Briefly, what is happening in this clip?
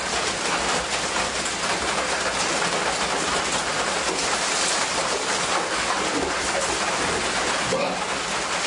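Steady heavy rain on a corrugated metal roof: a dense, even rushing noise that holds at the same loudness throughout.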